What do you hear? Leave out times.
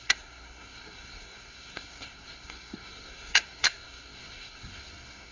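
Dog playing with a rope toy on carpet: quiet scuffling and small ticks.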